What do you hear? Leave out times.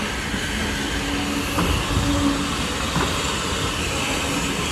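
Passenger coaches of a steam-hauled train rolling slowly by, wheels clicking over the rail joints with a low rumble.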